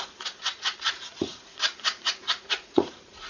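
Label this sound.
ink blending tool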